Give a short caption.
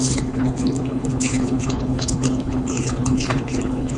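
A small Pomeranian puppy chewing pieces of raw red bell pepper: soft crisp crunches and wet mouth clicks at irregular intervals, over a steady low hum.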